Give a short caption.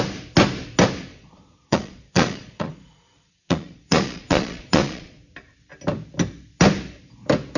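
Hammer tapping a punch to drive a new crankshaft oil seal into an aluminium engine sump cover.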